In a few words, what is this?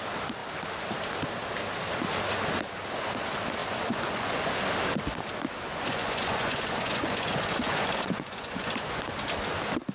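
rain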